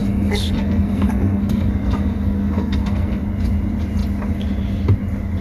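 A steady low machine hum, with faint light scratching and shuffling of puppies moving on a wooden floor and one small knock about four and a half seconds in.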